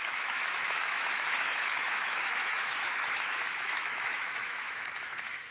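Large conference audience applauding, a steady clapping that fades away near the end.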